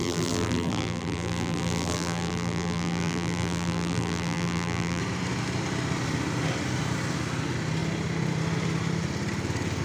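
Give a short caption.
Motorcycle and vehicle engines running steadily in slow road traffic.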